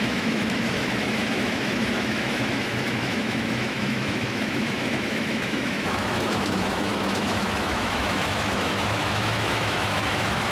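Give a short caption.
OO gauge model goods train running on the layout track, a steady rattling running noise.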